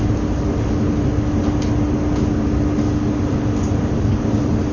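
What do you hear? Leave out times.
Steady drone of a small tanker's engine under way, a low hum holding one pitch, mixed with the hiss of wind and sea.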